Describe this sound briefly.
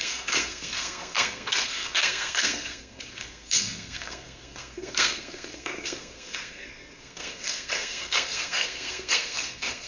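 Scissors snipping through folded paper, a run of quick cuts, with the paper rustling as it is moved and turned between cuts.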